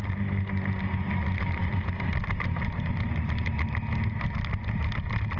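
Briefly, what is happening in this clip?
Suzuki SV650 race bike's V-twin engine at high revs.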